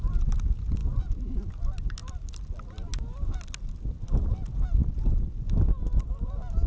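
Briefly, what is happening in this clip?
Geese honking as a flock comes in over the decoys, against a heavy rumble of wind on the microphone.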